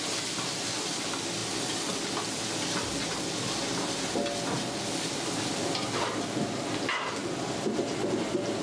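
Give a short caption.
Chopped onions sizzling steadily in hot oil in an iron kadai, stirred by a steel ladle that scrapes and clinks against the pan now and then.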